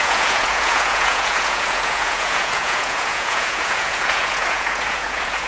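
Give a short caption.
A large audience in an auditorium applauding.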